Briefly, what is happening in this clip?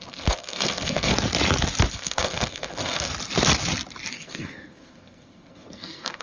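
Plastic shrink-wrap being torn and peeled off a sealed hockey card box, crinkling and crackling.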